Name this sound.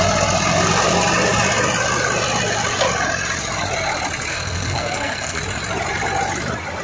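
tractor engine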